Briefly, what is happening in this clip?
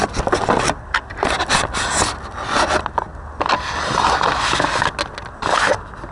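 Crackling, scraping noise picked up by a quadcopter's onboard camera in flight, with no steady motor whine.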